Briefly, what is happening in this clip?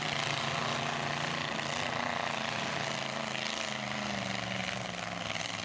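Several demolition derby pickup trucks' engines running and revving, their pitch rising and falling over a steady roar of noise.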